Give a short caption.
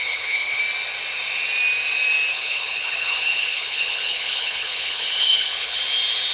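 Gas-turbine ignition and spool-up played by the ESU LokSound 5 sound decoder through the speaker of an HO scale Union Pacific GTEL 8500 hp turbine locomotive model.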